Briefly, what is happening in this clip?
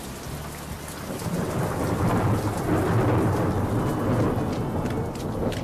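Thunderstorm: steady heavy rain.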